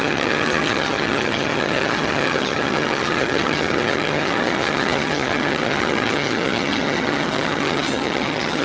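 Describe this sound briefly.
Intermodal freight train's container and tank-container wagons rolling past, a steady, loud rumble.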